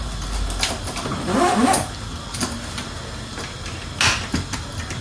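Handling noise from an object being worked in the lap: faint rustling, with one sharp click about four seconds in.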